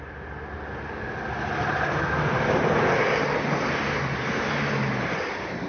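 Multi-carriage passenger train passing over a level crossing at speed: a rush of wheel and rail noise that swells, peaks about three seconds in and fades away, over a steady low engine hum.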